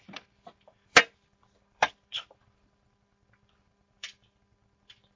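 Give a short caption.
Sharp knocks and clicks of a ridge mower's V-belt cover being handled and seated back in place.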